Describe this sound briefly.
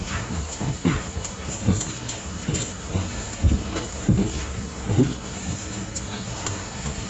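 A dog playing with a plush toy on carpet.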